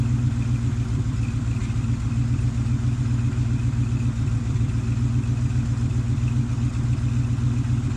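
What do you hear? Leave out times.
1979 Dodge D100's 318 cubic-inch small-block V8 idling steadily after a cold start, its low exhaust note even and unchanging.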